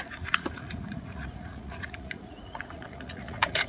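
A handful of light clicks and taps from small plastic dollhouse pieces being handled and set in place, over a steady low rumble.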